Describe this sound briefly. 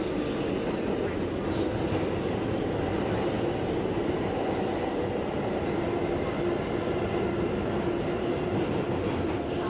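Kawasaki R211T subway train running, heard from inside the car at the open gangway.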